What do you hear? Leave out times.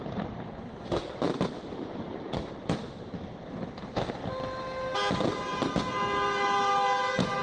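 Aerial firework shells bursting one after another in quick succession.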